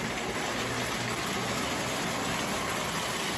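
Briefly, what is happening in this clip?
Three-rail toy electric trains, among them a toy steam locomotive, running on metal track: a steady running noise of wheels and motors.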